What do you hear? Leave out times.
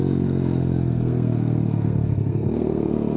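125 cc pit bike engine running under load, its revs rising and falling again and again as the throttle is opened and eased off, with rattling from the bike over rough ground.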